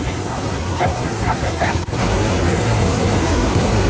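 Steady rushing of a waterfall and its cascading mountain stream, with faint voices over it in the first half. About two seconds in, after a brief break, the water sounds louder and closer.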